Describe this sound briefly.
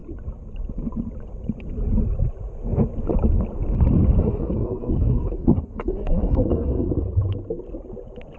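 Muffled underwater sound picked up by a submerged camera: an irregular rumbling wash of water moving against the case and bubbling, with occasional sharp clicks and knocks.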